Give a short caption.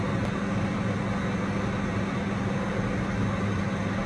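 Steady low machine hum with an even hiss, unchanging throughout.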